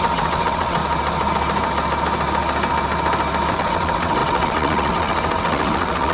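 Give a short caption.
Metal lathe running and turning a metal part with a cutting tool: a steady mechanical whir under a steady high tone from the cut.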